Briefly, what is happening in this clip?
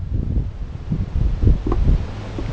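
Wind buffeting the microphone.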